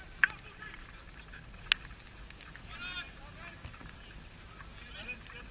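Two sharp knocks about a second and a half apart, typical of a football being kicked on an artificial pitch some way off, then a short distant call past the middle.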